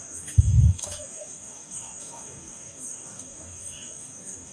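Crickets chirping steadily in a continuous high-pitched trill. A brief low thump comes about half a second in.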